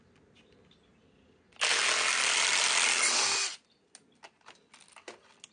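Two Skil PowerCore 20 impact drivers, a Gen 1 and a Halo Light, running together in reverse and backing screws out of wood, for about two seconds starting about one and a half seconds in. A few light clicks follow.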